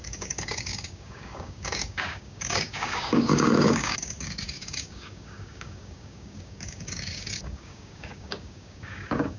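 Fabric shears snipping through Alcantara microfibre suede, a run of short crisp cuts. About three and a half seconds in, a louder rustling burst as the material is handled.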